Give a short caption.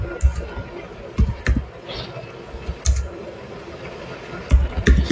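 Typing on a computer keyboard.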